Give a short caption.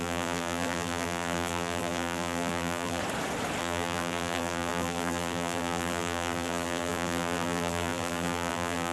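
Heavy rain falling steadily on a roof and the trees around it: a dense, even hiss with scattered sharper drop ticks.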